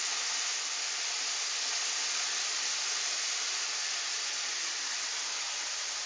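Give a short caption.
Soaked, drained basmati rice and vegetables sizzling loudly in hot oil in a karahi as the rice is fried before the water goes in.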